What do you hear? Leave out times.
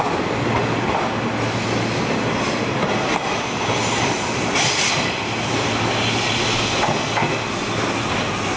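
JR 115 series electric train rolling past close by, its wheels clattering over the rail joints and points, with a low steady hum through the later part.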